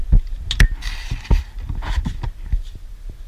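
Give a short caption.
Handling noise: irregular low thumps and knocks.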